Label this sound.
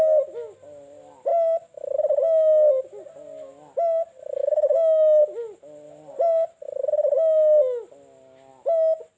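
dove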